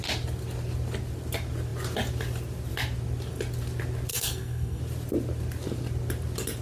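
Plastic doll packaging being handled, giving scattered sharp clicks and crinkles, the loudest a quick double click about four seconds in, over a steady low hum.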